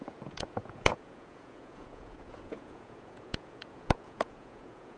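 Scattered sharp clicks and light knocks from a camera being taken off its tripod and handled, the loudest about a second in.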